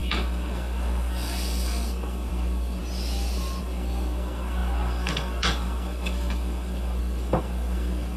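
A sharp knife cutting chilled fudge in a glass baking dish: several sharp clicks as the blade knocks against the glass, and two short swishes, over a steady low hum.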